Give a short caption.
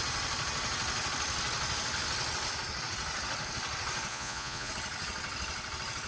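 Honda Cub's small single-cylinder four-stroke engine running steadily at idle just after being kick-started, its first run after the engine was taken apart for inspection.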